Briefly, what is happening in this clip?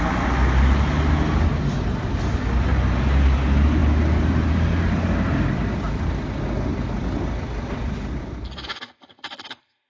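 Road traffic: motor vehicles passing close by, engine rumble and tyre noise rising as each goes past.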